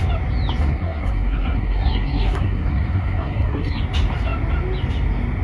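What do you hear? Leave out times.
Chickens clucking, with repeated high chirps that fall in pitch, and the short scrapes of a hand-held vegetable peeler stripping the skin off a winter melon.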